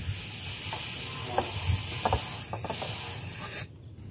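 Steady hiss of air rushing out of a rubber balloon's neck as a person sucks its contents into his mouth, with a few faint rubbery rubs; it cuts off suddenly near the end as the balloon runs empty.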